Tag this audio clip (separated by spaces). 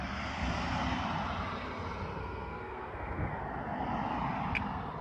highway traffic car noise